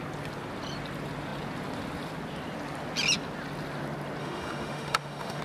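Open-water outdoor ambience: a steady wash of wind and water noise with a low, steady hum underneath. A short high-pitched sound comes about two and a half seconds in, and two sharp clicks come near the end.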